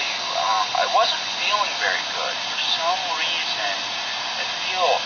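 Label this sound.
speech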